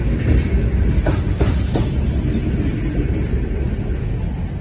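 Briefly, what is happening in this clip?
Freight train's covered hopper cars rolling past, a low rumble with sharp clicks of wheels over the rail joints.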